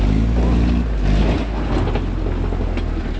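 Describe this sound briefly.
Land Rover 109 engine running hard under load, its revs rising and falling a few times as the vehicle climbs a rocky step out of water, with tyres churning the water.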